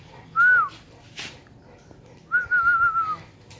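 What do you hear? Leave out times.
A person whistling three notes at about the same high pitch.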